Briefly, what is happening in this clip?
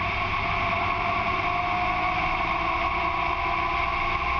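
Motorcycle engine running at cruising speed on the move, its pitch drifting gently up and down with the throttle, over a steady rush of road and wind noise.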